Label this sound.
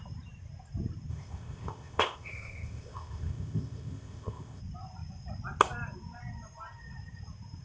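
massage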